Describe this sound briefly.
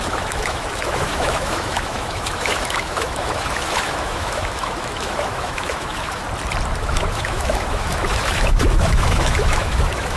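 Harbour ambience.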